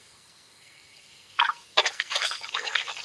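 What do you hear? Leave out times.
Birds chirping.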